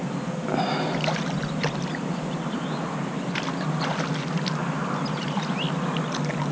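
Small splashes and sharp ticks from a hooked fish thrashing at the pond surface as it is worked toward the bank, over a steady outdoor rush.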